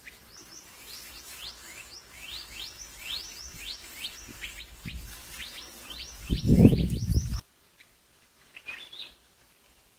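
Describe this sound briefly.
Scarlet minivets calling.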